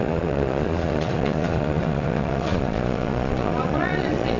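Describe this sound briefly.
Cabin noise of a KAMAZ-6282 electric bus under way: a steady rush of road and tyre noise with the faint whine of its electric drive.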